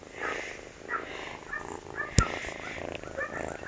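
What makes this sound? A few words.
kitten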